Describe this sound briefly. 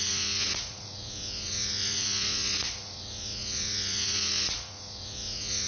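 Jacob's ladder arc driven by a 15,000-volt, 30 mA neon sign transformer: a steady electrical buzz and hum, with the arc's crackle growing louder as it climbs the copper-pipe electrodes.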